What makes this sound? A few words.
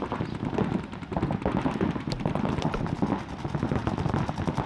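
paintball marker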